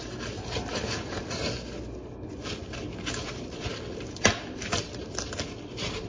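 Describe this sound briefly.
Green husks being ripped and peeled by hand off fresh ears of glutinous corn, in irregular tearing and rustling bursts.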